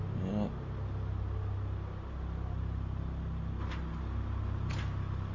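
Film soundtrack: the steady low rumble of a military vehicle's engine running, with a few faint clicks about four and five seconds in.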